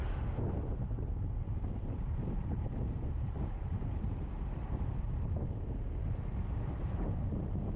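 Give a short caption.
Wind rushing over the microphone on top of the steady low rumble of a vehicle driving at speed, with no pitched engine note standing out.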